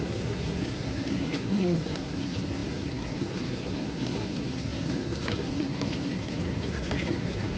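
Whole blue swimmer crabs frying in hot oil with garlic and onion in a pot: a steady sizzle with scattered small pops and crackles.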